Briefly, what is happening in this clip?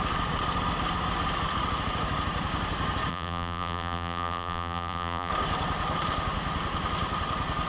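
Cagiva Elefant motorcycle's V-twin engine running steadily while riding over a rough dirt trail, with a few sharp knocks as the bike hits bumps.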